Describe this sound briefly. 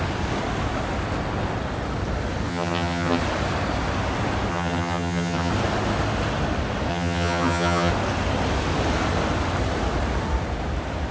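Steady wash of sea water with wind buffeting the microphone, over a faint low steady hum.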